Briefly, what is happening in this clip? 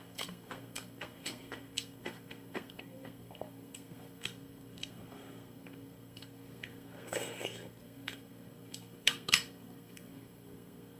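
A person chewing a mouthful of fried dumpling close to the microphone: a steady run of small, wet mouth clicks and smacks.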